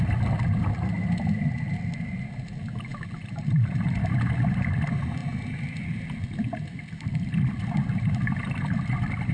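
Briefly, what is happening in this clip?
Muffled underwater sound through a GoPro housing: scuba-style regulator breathing from a Third Lung surface-supplied air hose.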